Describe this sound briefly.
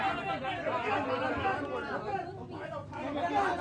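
Crowd of men talking over one another, many voices at once.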